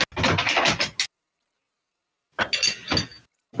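Knocking and clinking of a wooden-stocked military rifle being taken from a wall rack and handled, in two short bursts. The sound comes through a video-call microphone that cuts to dead silence between the noises.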